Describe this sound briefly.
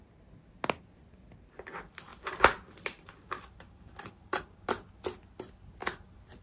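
Light clicks of small plastic hair clips being pressed and snapped into a plush doll's hair.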